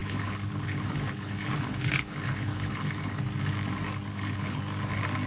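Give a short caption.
Glass lathe's Sherline 90-volt DC drive motor running with a steady hum.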